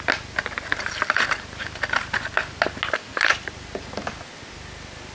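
Clear plastic toy packaging and its cardboard backing card crinkling and crackling as a die-cast toy car is pulled free by hand: a quick run of sharp crackles and clicks that stops about four seconds in.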